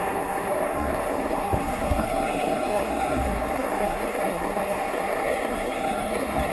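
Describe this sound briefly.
Steady drone of a boat engine heard underwater, with several held tones that drift slightly in pitch.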